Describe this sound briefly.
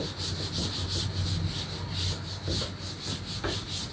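A cloth being rubbed back and forth over a chalkboard, wiping off chalk writing.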